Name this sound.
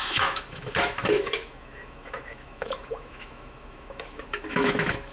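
pressure pot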